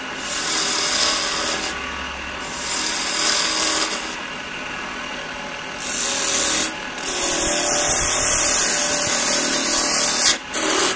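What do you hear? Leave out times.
A hand turning tool cutting hard mastic wood spinning on a wood lathe.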